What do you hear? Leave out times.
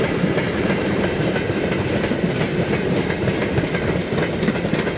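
Railway train rolling past, its wheels clattering steadily over the rail joints.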